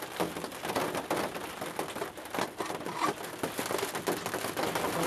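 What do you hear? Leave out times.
Rain pattering on a polycarbonate greenhouse roof, a dense run of small ticks, along with clicks and rustles of the plastic bird-feeder roof and hopper being handled.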